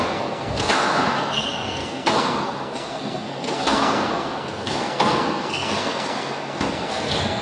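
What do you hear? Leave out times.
Squash ball being struck back and forth in a rally.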